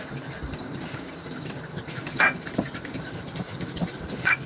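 Boiled tuvar dal being mashed in a pressure cooker with a wooden masher: a steady wet squishing and churning, with two sharp knocks of the masher against the pot, one about halfway through and one near the end.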